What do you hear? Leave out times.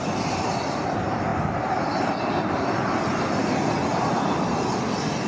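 A steam train's coaches rolling away over railway pointwork, with a continuous rumble of wheels on rail.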